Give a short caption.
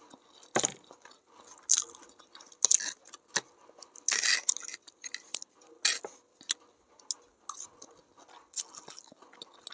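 Close-miked chewing and slurping of chow mein noodles: a steady run of irregular wet mouth clicks and smacks.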